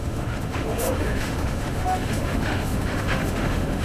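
Steady low drone of a coach's engine and road noise heard inside the moving bus, with a constant engine hum, under faint voices.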